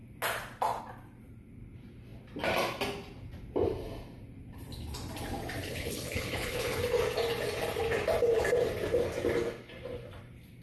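A few separate knocks and clatters of dishes, then water running for about five seconds, growing louder before it stops.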